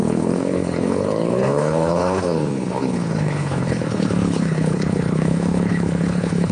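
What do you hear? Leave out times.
Trail motorcycle engine heard from the rider's seat, its pitch rising and falling over and over as it revs up and eases off at low speed behind traffic.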